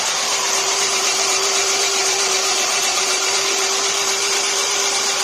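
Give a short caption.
Belt-driven electric mini chaff cutter (toka) running steadily, its flywheel cutter chopping dry straw fed in by hand. There is a constant hum and a steady cutting noise, with no stops.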